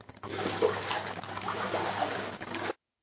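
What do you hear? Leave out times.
Water trickling and splashing as people climb out of a baptismal immersion pool, faint and noisy.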